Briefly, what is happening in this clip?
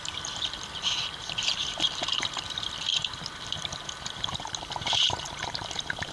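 Underwater scuba breathing: stretches of steady hiss alternating with bursts of crackling exhaust bubbles from the diver's regulator.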